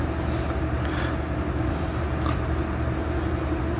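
Steady low rumble and hum of background machinery or room noise, with a faint steady tone above it and a few light taps from the metal power-supply case being handled.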